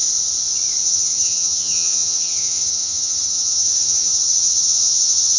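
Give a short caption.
Chorus of Brood X periodical cicadas.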